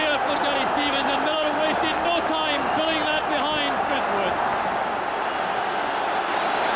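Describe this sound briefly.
Large football stadium crowd cheering and singing after a goal, with bursts of high warbling whistles sounding on and off throughout.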